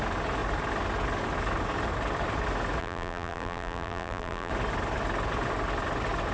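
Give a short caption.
Steady mechanical hum, engine-like, that keeps the same pitch and level throughout with no separate knocks or revs.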